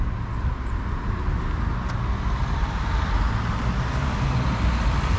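Road traffic: a steady rush of car tyres and engines on a busy road, growing a little louder near the end.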